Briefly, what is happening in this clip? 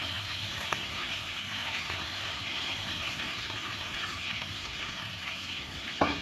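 Hot oil sizzling steadily in a frying pan around battered loitta (Bombay duck) fish pieces as they are lifted out with a slotted spoon, the burner just switched off.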